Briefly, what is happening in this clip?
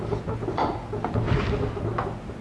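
Metal spoon stirring and scraping a dry mix of roasted wheat flour and sesame seeds in a metal kadhai, with irregular clinks of the spoon against the pan.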